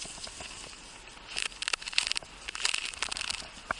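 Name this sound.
footsteps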